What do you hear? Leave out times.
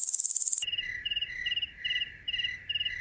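Insect sounds spliced together.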